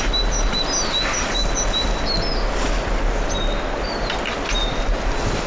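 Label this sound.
river rapids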